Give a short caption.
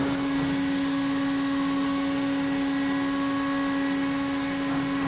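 CNC router running with nothing to cut: the spindle, run at 20,000 rpm, gives a steady hum, and the axis motors whine up and down in pitch each time the gantry speeds up and slows down.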